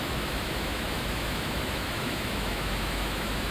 Gruia, Klausenburg, Rumänien - Cluj, Someșul Mic, smal dam
At the river Someșul Mic, that leads through the city of Cluj at a a small dam. The sound of the hissing, speeded up water.
international city scapes - field recordings and social ambiences